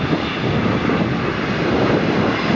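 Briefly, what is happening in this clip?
Boeing 747-400F four-engine jet airliner on its landing roll, its engines running with a loud, steady roar.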